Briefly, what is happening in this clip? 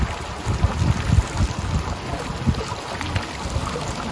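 Water from a town-square fountain's spout pouring steadily into a stone basin, an even splashing.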